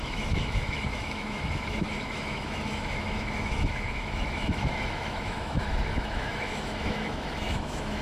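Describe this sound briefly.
Wind rumbling on the microphone in gusts, with scattered small clicks of handling the rod and reel.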